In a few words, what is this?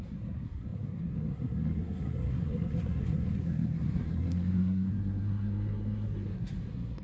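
car engine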